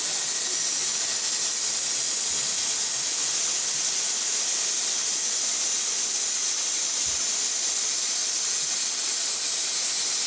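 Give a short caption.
Steady rushing hiss of a steam-hauled train on the move, with steam blowing past the open carriage window.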